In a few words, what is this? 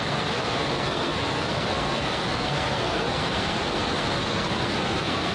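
stream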